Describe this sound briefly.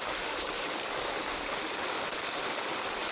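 Steady rush of a stream together with a wok of fish soup at a hard boil over a wood fire, with a couple of faint pops.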